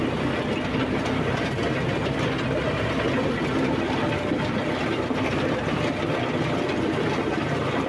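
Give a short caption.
John Deere 5210 tractor's three-cylinder diesel engine running steadily under load, driving a rotavator that churns through dry soil.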